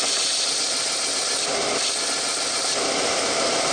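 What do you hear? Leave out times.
Electric belt sander running.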